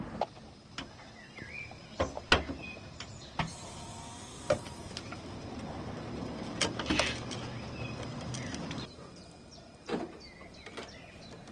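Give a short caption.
A hydraulic floor jack is worked and a car's tyre settles onto a CD-ROM drive, giving scattered metallic clicks and knocks over a mechanical rattle.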